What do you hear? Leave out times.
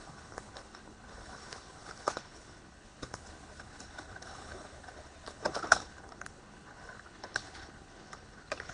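Dry twigs and sticks crackling and snapping, with rustling leaf litter, as a person moves about and handles brush on a forest floor. The sounds come as scattered sharp cracks and short crackly clusters.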